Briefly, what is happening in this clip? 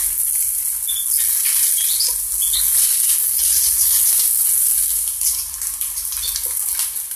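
Diced potatoes and onions sizzling in hot sunflower oil in a non-stick pan, nearly done and browning, turned with a spatula that scrapes and taps along the pan.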